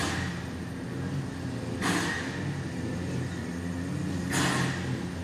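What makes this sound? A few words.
steam locomotive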